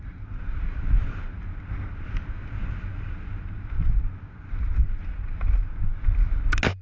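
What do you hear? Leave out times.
Downhill mountain bike at race speed, heard from a helmet-mounted camera: wind buffeting the microphone with a heavy low rumble, and tyres hissing and rattling over dry dirt, rocks and roots.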